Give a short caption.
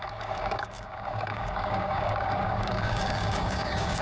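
Trek Stache 9 29+ mountain bike riding over a rough, rocky trail.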